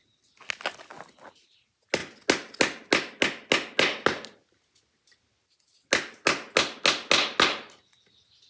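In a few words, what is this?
knife on wood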